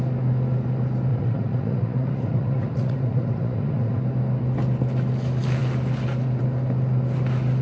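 A steady low hum throughout. From about four and a half seconds in, clear plastic sandwich wrap crinkles and crackles as it is crumpled by hand.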